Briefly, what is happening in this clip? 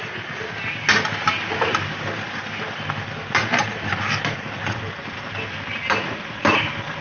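A utensil knocking and scraping against a frying pan as pieces of chicken adobo are stirred.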